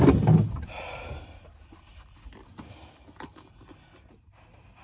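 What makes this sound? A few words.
handling noise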